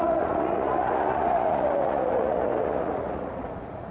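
Football stadium crowd cheering and chanting in celebration of a goal, the massed voices holding a sung note that slides down in pitch. The sound fades toward the end.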